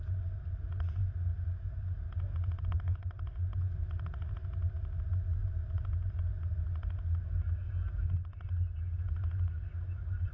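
Steady low rumble inside an Airbus A330-200 cockpit as the airliner rolls along the runway after landing.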